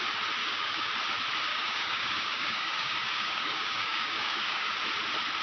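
Small mountain waterfall splashing onto rocks and running off as a stream: a steady rush of falling water.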